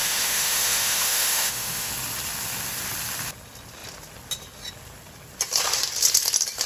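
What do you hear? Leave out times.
River snails in their shells stir-frying in a carbon steel wok: hot oil sizzling, with the metal spatula and shells clinking against the wok.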